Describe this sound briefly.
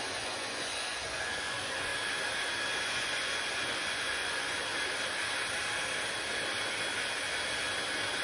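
Handheld hair dryer running steadily on one setting: a constant rush of blown air with a faint steady high whine from its motor.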